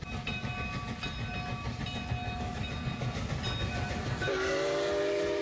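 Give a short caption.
Canadian Pacific 2816, a Hudson-type steam locomotive, passing close with rapid exhaust chuffing and its wheels running on the rails.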